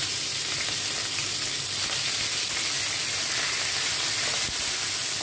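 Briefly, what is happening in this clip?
Boneless chicken pieces sizzling as they go into hot oil with fried garlic in a grill pan.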